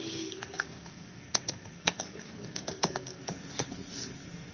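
Typing on a computer keyboard: a dozen or so quiet, irregularly spaced key clicks.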